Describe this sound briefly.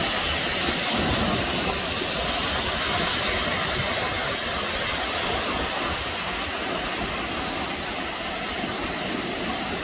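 Wind buffeting the microphone over small waves breaking and washing on a beach.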